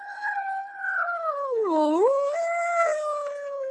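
A dog howling: one long howl that dips sharply in pitch about two seconds in, climbs back up, then slowly slides down.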